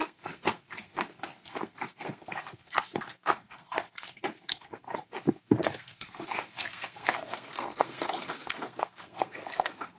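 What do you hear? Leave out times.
Close-miked chewing of food, with biting and crunching and a steady run of small wet mouth clicks.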